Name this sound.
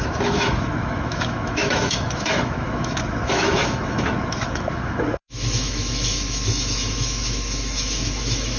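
kitchen tongs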